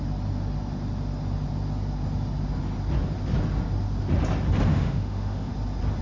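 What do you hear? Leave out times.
Alexander Dennis Enviro 200 bus running, its engine heard as a steady low hum from inside the saloon.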